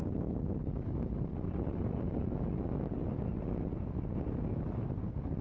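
Strong wind buffeting the microphone: a loud, steady low rumble with no let-up.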